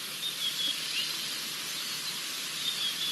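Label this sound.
bird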